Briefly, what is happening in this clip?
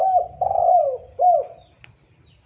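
Spotted doves cooing.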